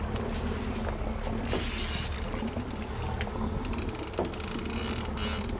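Fishing reel clicking as a hooked fish is fought on a bent rod, with dense runs of rapid clicks in the second half, over the low steady drone of the boat's engine.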